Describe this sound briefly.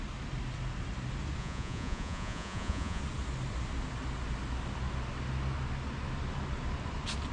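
Road traffic passing on a multi-lane road.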